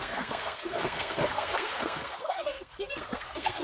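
Water splashing and sloshing, with many short plops and gurgles.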